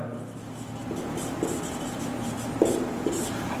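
Marker pen scratching on a whiteboard in a series of short strokes as a word is written out and underlined.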